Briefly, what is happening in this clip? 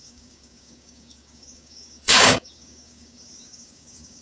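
A bow shot.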